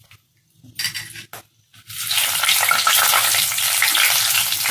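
Whole spices (bay leaves, dried red chillies, cinnamon, cardamom, cloves and peppercorns) frying in hot oil and ghee in a kadai. After a quiet start with a few faint clicks, a loud sizzle full of crackles sets in about halfway through.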